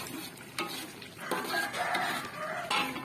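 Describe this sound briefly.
A metal spatula stirring and scraping thick chili paste around an aluminium wok, with sharp clinks of metal against the pan.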